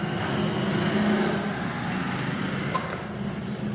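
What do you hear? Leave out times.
Light metallic clinks and taps as a flat steel bar is handled.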